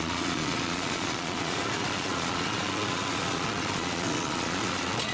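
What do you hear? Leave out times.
Terra Select T5 drum screening machine running steadily with a constant engine and machinery drone.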